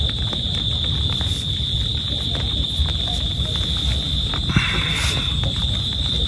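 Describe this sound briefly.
Insects chirring in one steady, high-pitched drone over a low background rumble.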